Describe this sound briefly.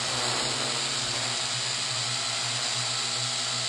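Small toy quadcopter's motors and propellers whining steadily at close range, heard from the camera mounted on the craft. The pitch shifts several times as the throttle changes.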